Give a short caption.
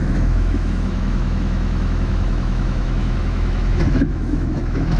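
Diesel engine of a Massey Ferguson MF50E backhoe running steadily while the rear bucket is worked.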